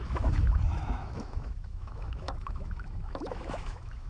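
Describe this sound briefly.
Wind rumbling on the microphone over water sloshing against a kayak hull, with scattered sharp clicks.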